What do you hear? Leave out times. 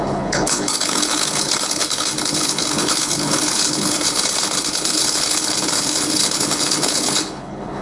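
MIG welder laying a bead on a steel tube joint.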